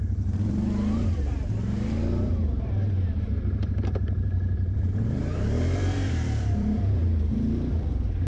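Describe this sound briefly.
ATV engines running through mud, the revs rising and falling several times.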